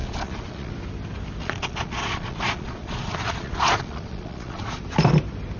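Handling noise of a nylon zip pouch with felt-lined pockets as a folding pocket knife is drawn out of it: soft rustling and scraping strokes with a few light clicks, and one louder bump about five seconds in.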